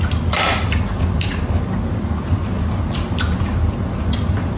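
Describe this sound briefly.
Eating sounds: wet chewing and mouth smacks, with small clicks of fingers and food against plates from eating rice and beef shank by hand.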